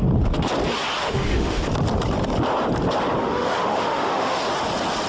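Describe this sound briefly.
A car crashing and tumbling at speed, heard from its own dash cam.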